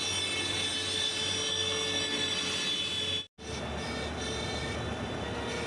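Farmtrac diesel tractor engines running steadily as the tractors drive along the road. The sound cuts out completely for a moment just over three seconds in, then a tractor engine carries on running close by.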